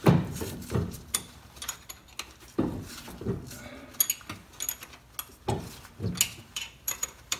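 Metal tool clicking and knocking against the rear differential carrier and cross pin as the pin is worked out of the Ford 8.8 differential. The sound is an irregular run of short, sharp metallic clicks, roughly two a second, some with a duller knock.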